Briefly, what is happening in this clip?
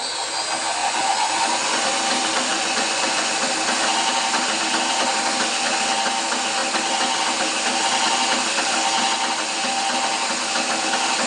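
Bench drill press running steadily, its spindle turning a magnet-loaded demagnetizer.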